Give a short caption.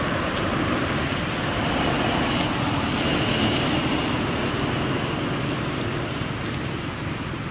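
Steady outdoor background noise.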